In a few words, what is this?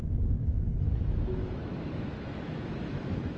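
wind and surf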